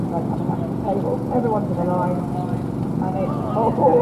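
Voices calling out, not close, over a steady low rumble.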